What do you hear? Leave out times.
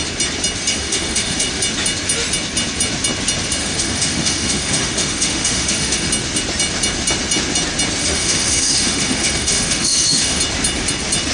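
Loaded coal hopper cars of a freight train rolling past a grade crossing: a steady heavy rumble of steel wheels on rail with clickety-clack over the joints.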